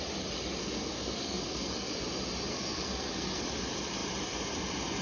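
Steady rush of a clear, fast-flowing mountain stream, with water running over a small weir.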